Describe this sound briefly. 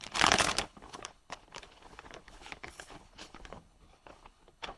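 Plastic packaging bag crinkling and rustling as it is handled and opened by hand.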